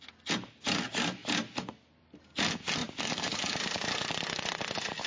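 Hand ratchet driving a Torx bit on an extension while unbolting the door glass from the window regulator. A few short ratcheting strokes come first, then fast continuous clicking from about three seconds in.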